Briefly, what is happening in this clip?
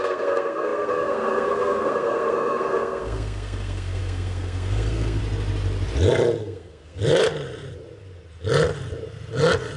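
Mercedes-AMG C63 coupe's 6.2-litre V8 exhaust, first idling.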